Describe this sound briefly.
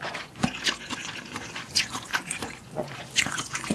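A person slurping instant ramen noodles from broth.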